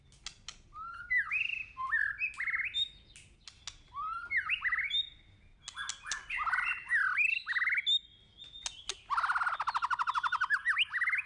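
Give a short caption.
White-rumped shama singing a loud, varied run of whistled phrases mixed with sharp clicking 'tạch' notes.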